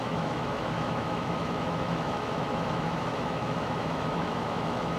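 Steady background hum and hiss with a faint high whine running through it, unchanging throughout.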